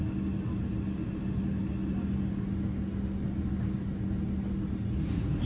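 Steady drone of a Boeing 777 airliner cabin on descent, engine and airflow noise with a constant low hum. A short knock sounds near the end.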